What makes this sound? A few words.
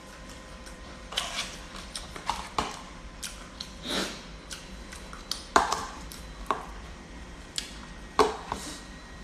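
spoon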